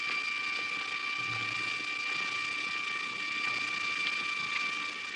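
Steady hiss with a thin, constant high-pitched whine: the background noise of a worn early-1930s optical film soundtrack, with no other sound standing out.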